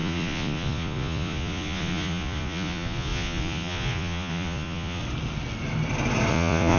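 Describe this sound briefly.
Street background noise: a steady low vehicle engine hum.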